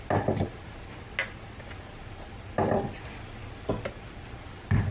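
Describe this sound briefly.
Metal clicks and knocks of an espresso machine's portafilter and tamper being handled: tamping the grounds, setting the tamper down, and locking the portafilter into the group head.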